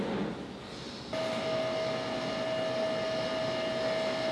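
Commercial blender motor starting abruptly about a second in and running with a steady high whine at one even pitch.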